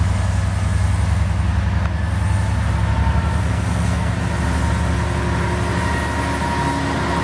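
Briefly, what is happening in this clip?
Metrolink diesel locomotive pulling a commuter train away from the station, its engine drone growing louder as it approaches and passes.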